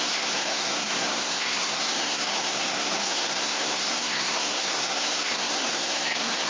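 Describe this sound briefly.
Hot-spring water pouring steadily from a waterfall into a pool and spilling over the pool's stone wall onto the rocks below: a constant, even rush of falling and splashing water.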